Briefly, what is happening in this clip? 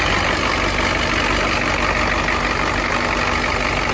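1986 International T444 7.3-litre diesel V8 running steadily.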